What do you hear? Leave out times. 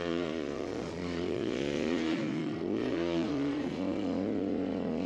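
Supermoto motorcycle engine heard from on board, revving up and dropping back again and again as it rides through a run of curves.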